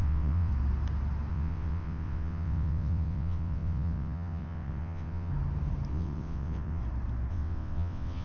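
Steady low rumble of distant road traffic, with a few faint clicks over it.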